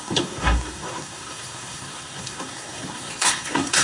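Makrout pastries frying in hot oil in a pan, a steady sizzle broken by a few sharp pops. The two loudest pops come near the end, as a hand puts another piece into the oil.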